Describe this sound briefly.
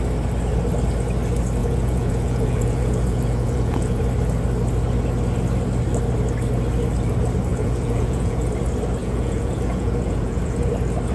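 Steady bubbling and trickling of water from an air-driven sponge filter in a small fish tank, over a constant low hum.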